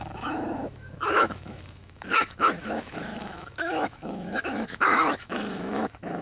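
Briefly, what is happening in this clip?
Two puppies play-fighting, growling and letting out short yips and barks in irregular bursts.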